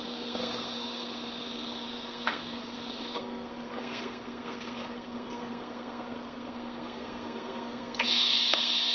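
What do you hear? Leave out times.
TIG welding arc on stainless steel, a steady hiss with a low hum, as a fitting is fused.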